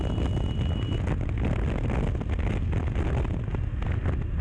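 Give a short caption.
Motorcycle riding at speed, recorded on a bike- or helmet-mounted camera: steady wind rush on the microphone over engine and road noise.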